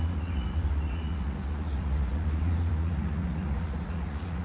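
Outdoor ambience: a steady low hum, like an engine or motor running at a distance, with faint short bird chirps repeating above it.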